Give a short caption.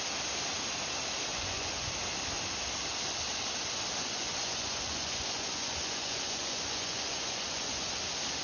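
Small waterfall pouring into a pool: a steady, unbroken rush of splashing water.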